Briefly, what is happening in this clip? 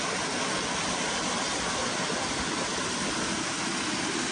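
Small waterfall cascading down smooth rock into a pool: a steady rush and splash of falling water.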